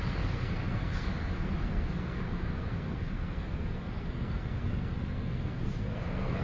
Traffic Noise, Sony PCM D50 + Soundman OKM II